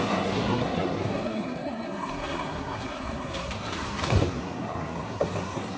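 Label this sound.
garbage truck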